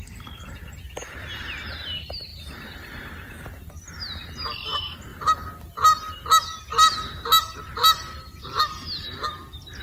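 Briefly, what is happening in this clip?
Canada geese honking.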